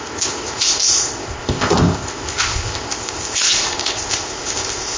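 Small cardboard retail box being opened by hand: scattered rustles, scrapes and taps of cardboard and plastic packaging. There is a low knock about two seconds in and a sharper crinkle, the loudest sound, a little past three and a half seconds.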